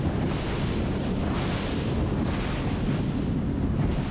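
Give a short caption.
Inflatable motorboat running at speed through choppy sea: a steady outboard-motor hum under heavy wind buffeting on the microphone, with water rushing and splashing along the hull.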